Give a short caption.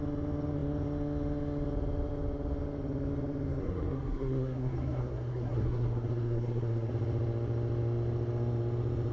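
2005 Kawasaki ZX-6R 636's inline-four engine and exhaust running at steady part throttle under way.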